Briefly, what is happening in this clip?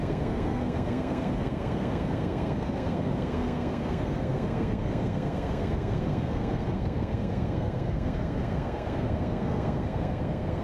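Steady rush of wind and road noise on the riding motorcycle's camera microphone. The Honda CB650F's inline-four engine is faintly underneath, now and then gliding in pitch.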